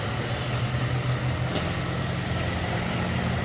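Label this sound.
diesel engine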